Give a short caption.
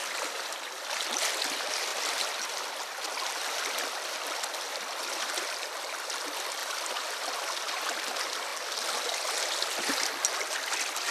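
Shallow river running over a rocky bed: a steady rush of flowing water.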